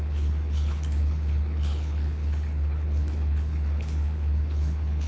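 A macaque scraping and tapping a plastic spoon in a metal bowl, in scattered faint clicks, over a steady low hum.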